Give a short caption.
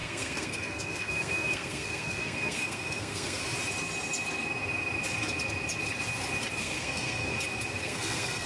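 Servo-driven automatic toilet roll and kitchen towel packing machine running: a steady mechanical din with a continuous high whine and scattered light clicks.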